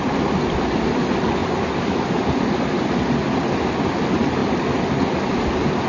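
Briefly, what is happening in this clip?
Steady rushing of flowing stream water, running evenly without a break.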